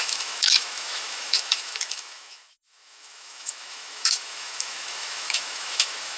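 Scattered small metal clicks and taps of a T-handle hex key and screws on a chainsaw as its anti-vibration mounts are undone, with a brief total silence near the middle.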